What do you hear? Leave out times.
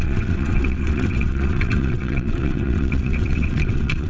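Fiat Palio rally car heard from inside the cabin, driven hard on a gravel stage. The engine revs rise and fall several times over a constant heavy rumble from the road, with scattered short clicks.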